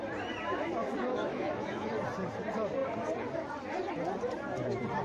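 Crowd chatter: many voices talking over one another, none clear enough to make out.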